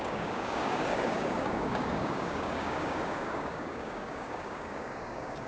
Frontignan, France - The beach of Frontignan
Sounds of the waves on the Frontignan beach. Recording made walking through the beach during 500 meters.
4 May 2016